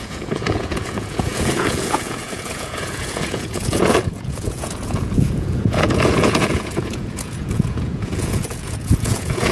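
A length of metal chain handled by hand, its links clinking and rattling in irregular bursts.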